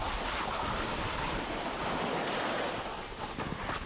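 Steady rushing wind noise on an outdoor camera microphone on a ski slope, with no voices.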